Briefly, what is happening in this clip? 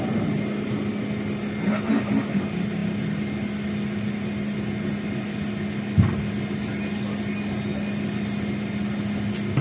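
Tram riding along, heard from inside the car: a steady running rumble with a constant low hum.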